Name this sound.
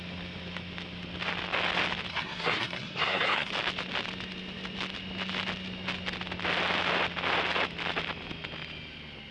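motorcycle engine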